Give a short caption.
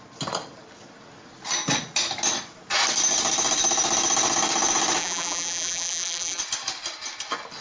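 Corded electric jackhammer breaking up stone pool coping, running in bursts.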